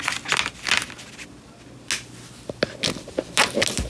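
Clear plastic carrier sheet of heat transfer vinyl crinkling and crackling as it is handled and folded in half. The sound comes as a string of sharp, irregular clicks, with a short lull about one and a half seconds in.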